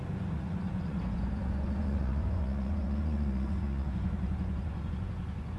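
Road traffic at an intersection: a nearby vehicle engine running with a low, steady hum that is loudest through the middle and eases off after about four seconds.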